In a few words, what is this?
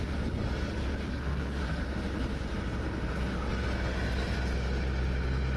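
car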